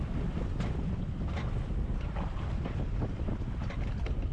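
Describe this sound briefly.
Wind buffeting the microphone over water rushing and slapping against a small boat's hull in open-ocean chop, with a few short sharp splashes or knocks scattered through.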